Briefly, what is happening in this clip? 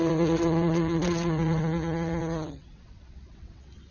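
A bumblebee buzzing in flight, a low steady hum of its wings.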